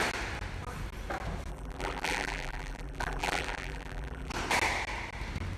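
A squash rally on a glass-backed court: the ball is struck by rackets and hits the walls in sharp smacks about five times, roughly one every second, each ringing briefly in the court.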